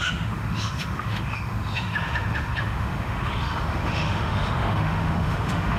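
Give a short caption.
Tennis ball tapping on the edge of a racquet frame, a series of short, sharp clicks at uneven intervals. Birds call in the background over a steady low outdoor rumble.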